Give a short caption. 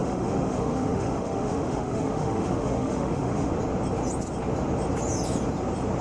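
Interior sound of a KTR700 diesel railcar running and slowing into a station: a steady engine and wheel rumble.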